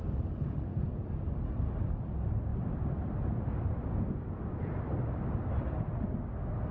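Mercury outboard motor on a bass boat running steadily as the boat pulls on a line tied to a stuck magnet, mixed with wind rumbling on the microphone.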